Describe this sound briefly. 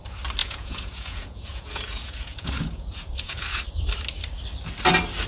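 Packaging rustling and tearing as the steel stove parts are unwrapped and handled.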